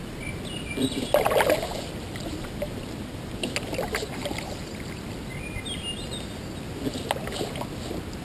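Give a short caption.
Paddling a skin-on-frame canoe.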